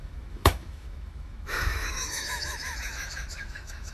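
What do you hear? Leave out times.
A few sharp knocks.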